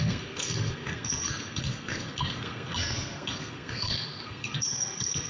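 Basketball bounced on an indoor sports-hall floor, about two bounces a second, with short high squeaks of sneakers on the court.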